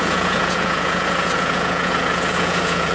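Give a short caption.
Off-road 4x4 engines running at low, crawling revs over rocks.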